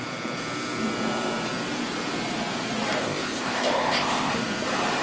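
Fryer MB-11 CNC bed mill jogging its Y axis: the servo motor and ball screw drive the saddle and table along the box ways with a faint, steady machine whine over shop hum, growing slightly louder.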